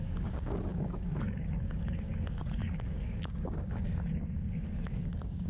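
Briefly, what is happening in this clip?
Wind buffeting the microphone of an action camera on a racing bicycle at speed, a steady loud rumble, with a hiss of rain and spray off the wet road.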